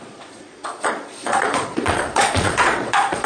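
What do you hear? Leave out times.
Table tennis ball clicking off bats and the table in quick succession during rallies.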